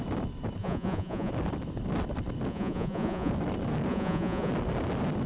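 Loud wind buffeting the microphone of an onboard camera on an 800 W electric scooter moving at speed, a low rushing rumble that swells and dips unevenly.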